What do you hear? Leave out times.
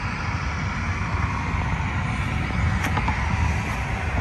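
A motor vehicle engine running close by: a steady low rumble with a faint hum that grows slowly louder, with a few small clicks.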